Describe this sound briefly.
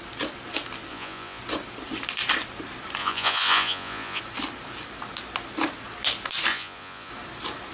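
Fingers pressing, folding and squeezing a thick slime, giving soft, irregular sticky clicks and small crackling pops.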